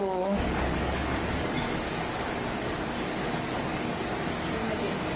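A woman's drawn-out "ooh" of delight, rising then falling in pitch, lasting under a second, followed by faint steady background noise with a low hum.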